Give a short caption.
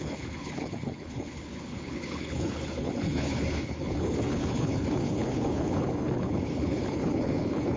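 Thai-built 105 rice combine harvester running under load as it cuts and threshes ripe rice.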